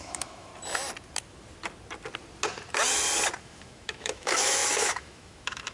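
Cordless drill-driver running in three short bursts, backing screws out of the end cover cap of a conveyor. Small sharp clicks and knocks of the screws and parts come in between.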